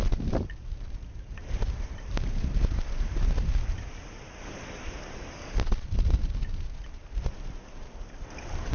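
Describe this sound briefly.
Wind buffeting the microphone in gusts, a loud low rumble that surges and drops with brief lulls, over the wash of ocean surf.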